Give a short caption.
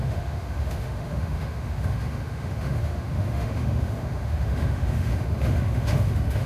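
Inside a Mercedes-Benz Citaro C2 G articulated bus on the move: steady low engine and road rumble, with a faint steady whine and scattered rattles and clatters from the body.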